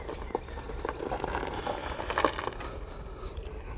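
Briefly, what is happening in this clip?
Golf cart pulling away over grass and gravel.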